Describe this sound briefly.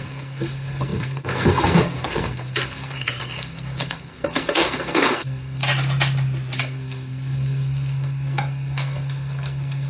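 Handling noises from unpacking and assembling a push mower.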